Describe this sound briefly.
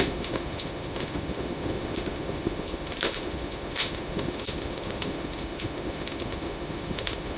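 Fire crackling in a fireplace: irregular sharp pops and snaps over a low, steady rustling hiss. A few louder pops stand out.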